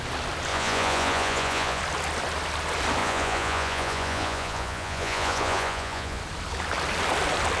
講美村, Baisha Township - Wave and tidal
Wave and tidal, At the beach
Zoom H6 + Rode NT4